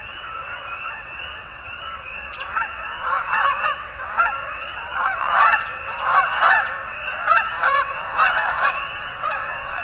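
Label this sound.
goose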